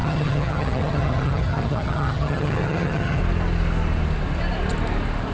Gongming St., New Taipei City - walking in the Street
Walking through the mall during holidays, Tourists from all over, Binaural recordings, Zoom H6+ Soundman OKM II